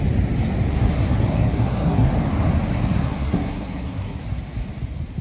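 Ocean surf breaking on a sandy beach, with wind buffeting the microphone in a heavy low rumble. Louder over the first half, easing off toward the end.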